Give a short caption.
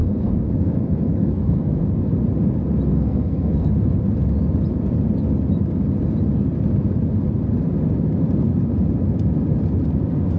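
Steady jet engine and airflow noise inside the cabin of an Airbus A320 during takeoff and climb-out. It is a loud, even rush with a faint steady hum in it.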